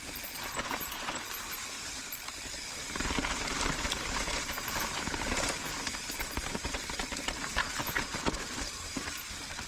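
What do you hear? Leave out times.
Mountain bike descending a dirt forest trail: tyres rolling over dirt and roots, with constant rattling and clicking from the chain and frame over the bumps.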